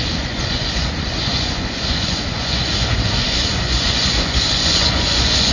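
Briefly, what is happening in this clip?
Pt47 2-8-2 steam locomotive working away under steam, its exhaust chuffing in an even rhythm over a low rumble, growing louder as it draws nearer.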